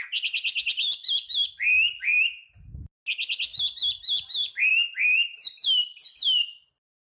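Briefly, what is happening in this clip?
Chinese hwamei singing: long runs of fast, tightly spaced repeated notes and rolling trills, delivered in several long bursts with short pauses between them.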